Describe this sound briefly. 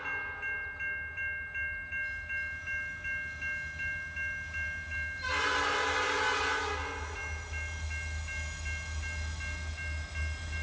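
Norfolk Southern SD40-2 locomotive's Nathan P5 air horn sounding the grade-crossing signal.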